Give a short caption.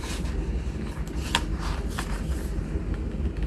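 Paper handling: the glossy pages of an album photobook rustle and crackle as they are smoothed flat and a stiff printed card is slid out from between them, in a string of short, irregular crinkles.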